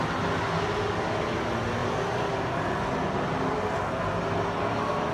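A pack of stock cars racing around an oval, several engines running hard at once, their pitches rising and falling as the cars pass and accelerate out of the turn.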